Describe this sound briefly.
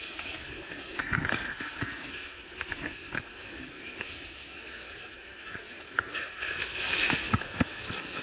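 Skis scraping and carving over a tracked, groomed piste. The hiss swells with each turn and eases between them, with short crackles of hard snow.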